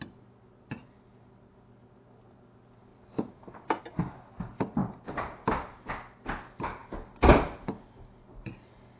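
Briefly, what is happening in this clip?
Metal fork tapping and scraping against a ceramic nonstick frying pan as pieces of fish are turned over.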